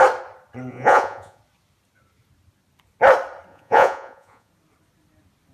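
A dog barking off to one side in short, sharp barks, two close together near the start and two more a few seconds later.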